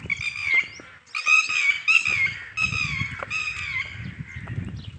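A bird calling over and over in short pitched calls, about five in the first four seconds, over a low rumble.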